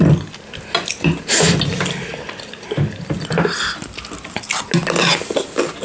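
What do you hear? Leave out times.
Close-miked eating sounds: irregular wet chewing and mouth clicks, with chopsticks and cutlery clicking against plates.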